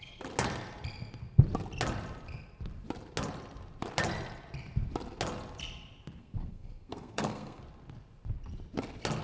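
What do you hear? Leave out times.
Squash rally.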